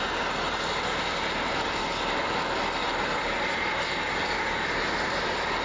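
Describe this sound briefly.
Boeing 787-8 auxiliary power unit running while the airliner is parked at the gate: a steady jet whine with a high, unchanging tone over an even rush of noise.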